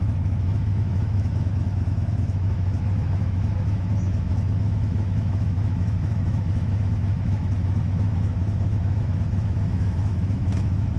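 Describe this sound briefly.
Motorcycle engine running steadily at low speed with an even low hum, heard close up from the bike that is being ridden.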